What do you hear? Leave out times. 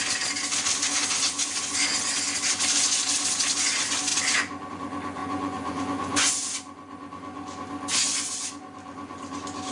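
Carburetor parts being cleaned with solvent.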